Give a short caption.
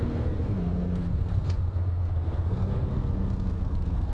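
Porsche 997 Turbo's twin-turbo flat-six heard from inside the cabin at track speed, its note climbing and falling repeatedly as the car accelerates, lifts off and shifts through the gears.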